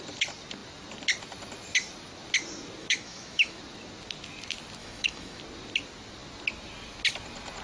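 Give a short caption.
A chick pecking at the inside of its small eggshell while hatching.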